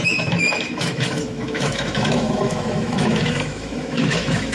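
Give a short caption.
Komatsu PC78US mini excavator working earth: engine running steadily under irregular clanks and knocks from the bucket and tracks.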